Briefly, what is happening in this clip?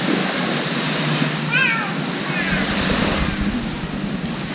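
Beach ambience: a steady wash of gentle surf.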